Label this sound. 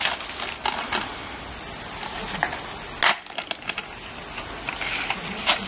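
shrink wrap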